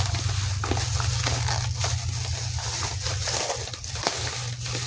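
Thin plastic shopping bag rustling and crinkling in irregular crackles as hands dig items out of it, over a steady low hum.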